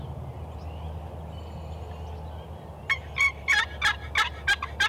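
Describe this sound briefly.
Turkey yelping.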